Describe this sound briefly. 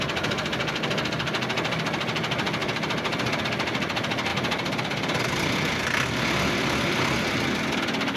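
An engine running steadily with a knocking rattle.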